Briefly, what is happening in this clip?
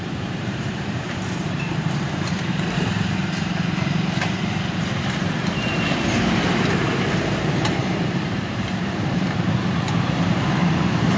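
Steady road traffic with the engines of passing vehicles.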